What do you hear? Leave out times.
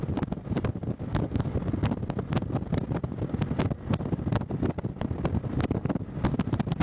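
Wind buffeting the microphone of a camera on a motorcycle moving at motorway speed, with the motorcycle's engine and road noise underneath.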